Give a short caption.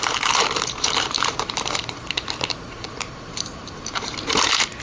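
Small clear plastic zip bag crinkling and rustling as fingers open it and take out the keycaps and keycap puller.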